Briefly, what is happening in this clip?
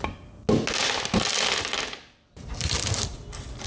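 Handling noises from a small plastic desktop evaporative air cooler: scattered clicks and knocks as its plastic parts and filter cartridge are pulled out and set down.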